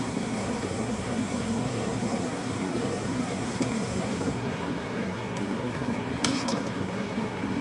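Steady mechanical hum with a fixed low tone; a faint high whine over it stops a little before four and a half seconds in. One sharp clink of kitchenware comes about six seconds in.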